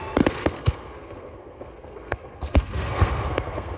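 Aerial fireworks bursting: a quick cluster of sharp bangs in the first second, a lull, then one loud bang just under three seconds in, followed by a spell of smaller crackling pops. A high steady tone fades out in the first half second.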